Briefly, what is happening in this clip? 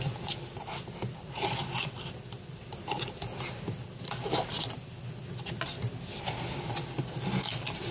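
Card flaps of an Usborne lift-the-flap board book being handled: lifted, folded back and pressed down by fingers, giving scattered light clicks, taps and rubbing.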